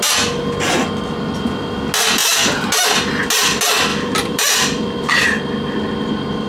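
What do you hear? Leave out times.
Steady hum inside a train carriage, broken by about a dozen short hissy bursts at irregular intervals.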